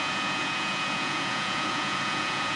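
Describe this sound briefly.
Moulinex food processor running, its motor giving a steady high whine as it blends cooked chickpeas with their cooking water into a paste.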